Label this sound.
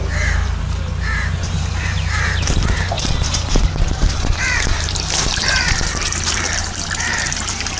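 bird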